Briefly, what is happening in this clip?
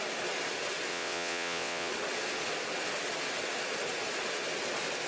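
Corn puff snack processing machinery running, including a rotating drum tumbling puffs: a loud, steady, even mechanical noise with a hissy high end.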